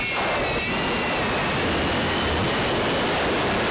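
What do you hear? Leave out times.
FPV quadcopter's brushless motors and propellers whining at high speed, picked up close by the drone's onboard camera over loud air rush. The whine wavers a little in pitch.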